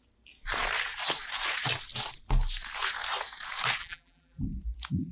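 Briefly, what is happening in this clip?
Sticky mochi dough being worked by gloved hands and rolled flat with a wooden rolling pin on a plastic cutting board.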